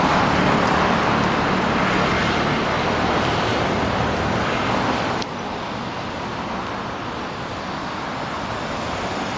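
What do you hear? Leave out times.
Road traffic.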